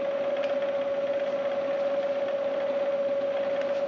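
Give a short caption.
Vertical milling machine cutting a 6 mm keyway into a shaft with an end mill.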